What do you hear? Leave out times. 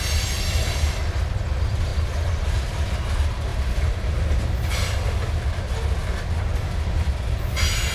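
Loaded grain train's covered hopper cars rolling past with a steady low rumble of wheels on rail. Bouts of high metallic wheel squeal come and go.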